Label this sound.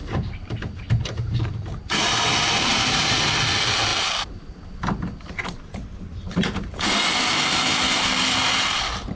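cordless drill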